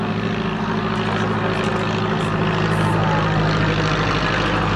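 Curtiss JN-4H Jenny biplane flying overhead: the propeller and Hispano-Suiza V8 engine give a steady drone that grows louder about halfway through.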